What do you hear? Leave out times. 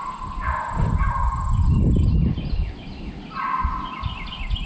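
Hunting hounds baying on a deer's trail: several long, drawn-out howls, one after another.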